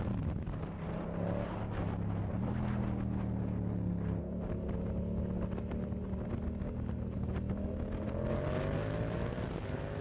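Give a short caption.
Yamaha MT-07's parallel-twin engine breathing through a Mivv Delta Race aftermarket exhaust, heard on board while riding. The engine note rises and falls in pitch several times as the bike accelerates and slows, over wind rush.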